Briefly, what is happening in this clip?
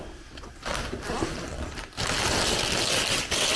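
Rustling and small knocks from rummaging through a handbag.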